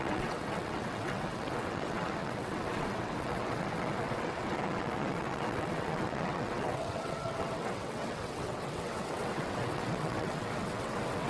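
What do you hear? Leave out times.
Heavy wind-driven rain from a microburst thunderstorm, a steady hiss of downpour on the roofs.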